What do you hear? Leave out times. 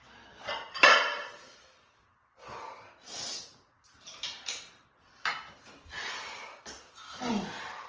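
Weight plates clanking on a plate-loaded cable column as the load is changed for a drop set.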